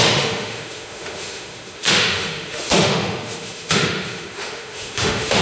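Aikido practitioners thrown onto tatami mats, landing in breakfalls: about six heavy thuds roughly a second apart. Each thud rings briefly in the large hall.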